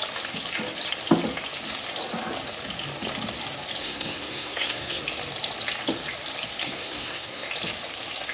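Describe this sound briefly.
Sweet potato chunks deep-frying in hot oil in a pan: a steady bubbling sizzle, with a few light knocks as a wooden spatula turns them.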